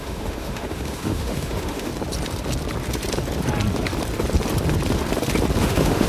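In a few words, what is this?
horses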